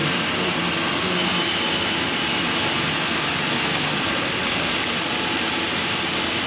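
Steady, loud rushing hiss with a faint low hum beneath it, cutting off abruptly at the very end.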